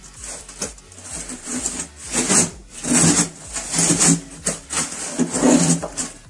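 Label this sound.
scraping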